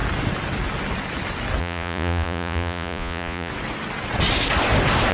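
Heavy rain pouring steadily, with a low rumble of thunder underneath; the downpour swells louder a little before the end.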